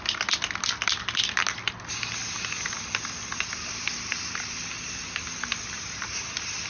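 Aerosol can of Rust-Oleum American Accents metallic gold spray paint: rattling clicks for about the first two seconds, as the can is shaken and its mixing ball knocks inside, then a steady hiss as the paint is sprayed.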